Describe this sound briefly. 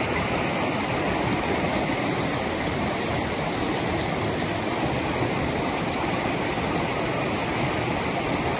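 Mountain creek running over rocks between snow banks.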